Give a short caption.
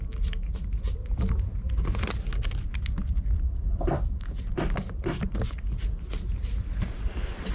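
A cat chewing and licking food off a paper held to its mouth.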